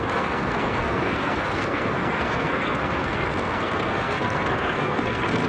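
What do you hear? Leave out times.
Steady rush of wind over the microphone on a fast road-bike downhill descent.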